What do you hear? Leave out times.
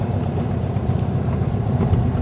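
Car driving on an unpaved dirt road, heard from inside.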